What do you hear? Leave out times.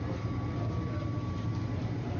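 Overhead line shafting of an antique belt-driven machine shop running: a steady mechanical rumble of turning shafts, pulleys and flat belts, with a thin steady whine over it.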